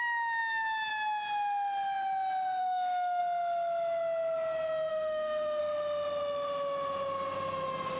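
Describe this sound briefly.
Fire apparatus mechanical sirens over diesel engine noise.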